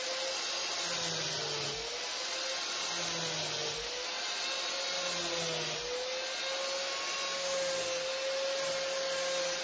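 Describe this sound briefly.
Angle grinder with a flap wheel sanding a wooden axe handle, taking the handle end down to fit an axe head. The motor's whine sags in pitch each time the disc bears on the wood.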